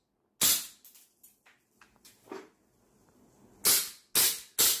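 WE Luger P08 gas-blowback airsoft pistol being fired: four sharp shots, one about half a second in and three in quick succession near the end. Lighter clicks of the gun's action fall between them.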